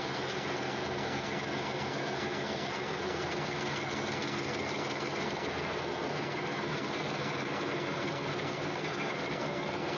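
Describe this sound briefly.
Large diesel engine of heavy farm machinery running steadily under load.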